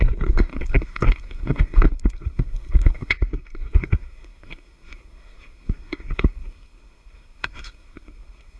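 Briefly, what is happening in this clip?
Rapid movement through dense brush and dry grass: footsteps, with vegetation and clothing scraping and knocking against a body-worn camera's microphone, and heavy rumble from the jostled mic.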